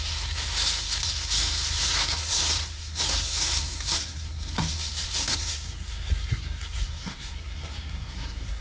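Cloth rustling and brushing close to the microphone for about six seconds as a hoodie is tied back around the waist, then a few scattered knocks and clicks of the camera being handled, over a steady low rumble.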